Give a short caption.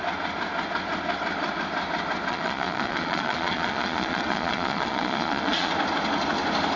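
Twin WDM3D ALCO diesel-electric locomotives hauling a freight train, their diesel engines chugging steadily under power. The sound grows louder as the locomotives draw near and pass.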